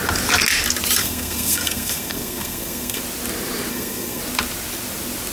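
Soldering iron and copper desoldering braid working a solder joint on a circuit board, giving scattered small clicks and crackles, most of them in the first two seconds and one more later on, over a faint steady hum.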